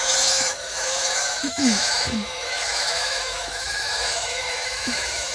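Rough rubbing and scraping noise of a phone being handled against wood and wire mesh, with a few brief low squeaks.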